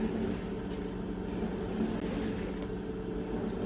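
A steady low machine hum, with a faint click about two seconds in.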